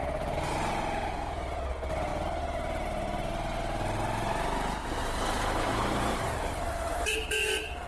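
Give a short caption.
Motorcycle riding in road traffic: steady engine and road noise.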